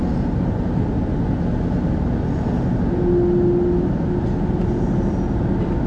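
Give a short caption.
KiHa E130 diesel railcar running steadily, heard from inside the passenger cabin: engine drone and the rumble of wheels on the rails.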